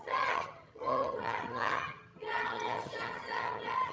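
A group of children's voices shouting together in short, repeated loud calls.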